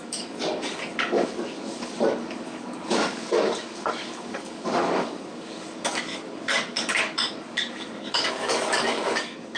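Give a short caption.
Chopsticks and spoons clinking and scraping against ceramic plates and bowls while eating, in irregular clicks and knocks, over a faint steady hum.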